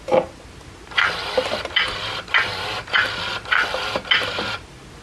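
Baby Alive Hayley doll chewing after a toy spoon is put in its mouth: its mouth mechanism clicks in a steady rhythm, about six clicks a little over half a second apart, starting about a second in and stopping near the end.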